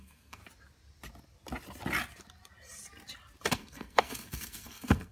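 Packaged items being handled inside a cardboard box: plastic wrapping crinkles and rustles, with a few sharp clicks and knocks in the second half, the loudest about five seconds in.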